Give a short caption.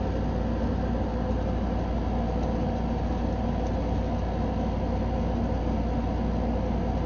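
Steady machine hum with a few faint pings of the first light raindrops.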